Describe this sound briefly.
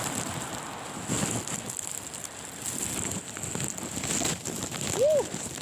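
Wind-driven snow pelting the microphone of a handheld device.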